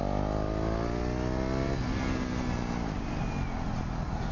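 KTM Duke 390's single-cylinder engine accelerating: its pitch climbs, drops suddenly at an upshift about two seconds in, and climbs again before blending into a steady rushing noise near the end.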